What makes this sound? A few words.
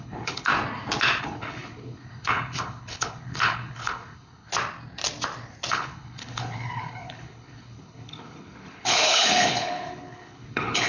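food preparation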